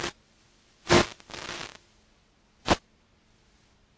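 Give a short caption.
Irregular bursts of static crackle, short and sharp-edged, from an analog FPV video link's audio channel, over a faint steady hum.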